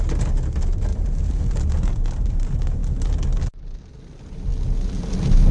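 Rain pattering on a car's windshield and roof while driving, over a low road rumble. The sound cuts off abruptly about two-thirds of the way through, then a low rumble builds back up near the end.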